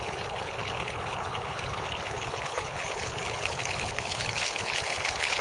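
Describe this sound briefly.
Pork sausages sizzling in a pan on a gas stove.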